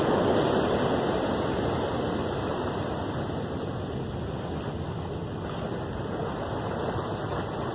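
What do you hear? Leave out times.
Small ocean waves breaking and washing up a sandy beach.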